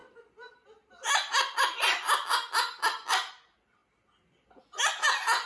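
Jubilee hybrid macaw imitating human laughter: a quick run of about a dozen 'ha' notes, a pause, then a shorter burst near the end.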